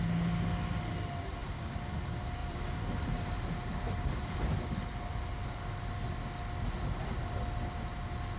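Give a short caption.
Train running, heard from inside the carriage: a steady rumble with a constant whining tone above it.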